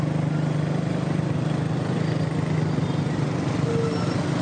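Dense motorbike traffic: many small motorbike engines running together in a steady drone.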